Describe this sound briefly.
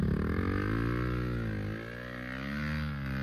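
Motorcycle engine labouring along a muddy trail, its revs rising and falling again and again.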